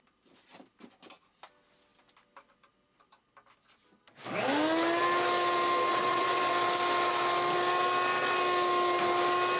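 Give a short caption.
A few light knocks and clicks.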